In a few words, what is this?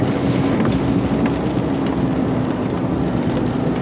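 windshield wiper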